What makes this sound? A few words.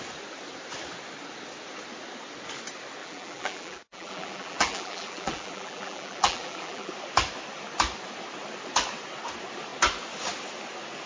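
bamboo chopping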